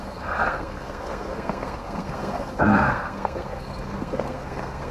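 Seawater washing and splashing against shoreline rocks, with two louder rushes, about half a second in and near three seconds.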